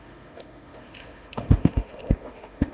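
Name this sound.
clicks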